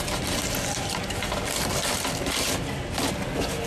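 Irregular light clicks, taps and rustles of a cardboard burger box being handled and slid across a tabletop, denser around the middle.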